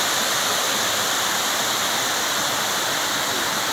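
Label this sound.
waterfall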